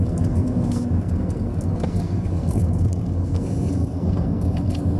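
Car engine and road noise heard from inside the cabin of a moving car: a steady low hum with faint light rattles.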